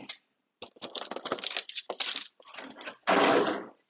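Trading-card box packaging and booster packs being handled: short rustles and clicks, then a louder noise lasting about half a second a little over three seconds in.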